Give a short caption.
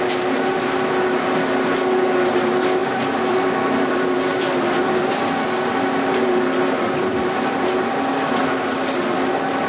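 Tractor engine running steadily, driving a Kuhn Knight VT180 vertical feed mixer through its 1000 rpm PTO, a constant mechanical drone with a few steady tones.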